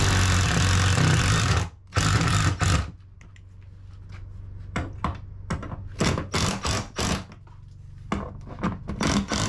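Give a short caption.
Hammer striking wood in quick runs of several blows, with pauses between the runs.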